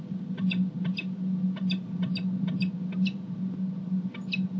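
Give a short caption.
Male peregrine falcon giving ee-chip calls, the pair's nest-ledge courtship call: short, sharp high chips in irregular runs.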